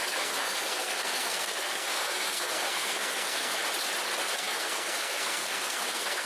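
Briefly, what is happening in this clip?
Heavy rain pouring down steadily, a dense even hiss of a downpour.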